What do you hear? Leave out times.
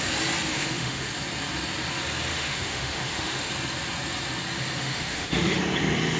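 A heated blade scraping along the plastic seam of a lead-acid battery's lid, melting the plastic to seal the lid to the case, with a faint sizzle over steady background noise.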